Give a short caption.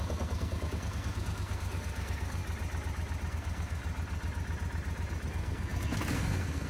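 2005 Kawasaki Vulcan 1600 Nomad's V-twin engine on a cold start.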